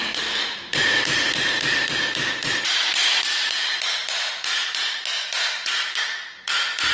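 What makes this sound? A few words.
scrubbing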